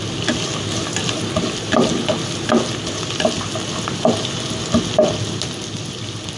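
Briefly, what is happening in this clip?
Sliced onions and bay leaves frying in hot oil in a non-stick kadai.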